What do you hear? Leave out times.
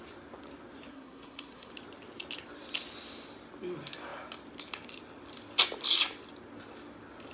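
Close-up mouth sounds of eating saucy seafood-boil shrimp by hand: wet sucking and lip smacks on the shrimp and sauce-covered fingers.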